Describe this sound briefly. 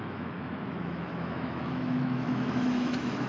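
Steady motor-vehicle engine hum mixed with traffic noise.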